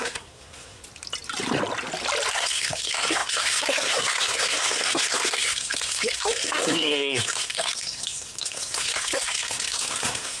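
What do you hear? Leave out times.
Water sloshing and trickling as a container is dipped into a woodland pond and filled, in irregular splashes and pours.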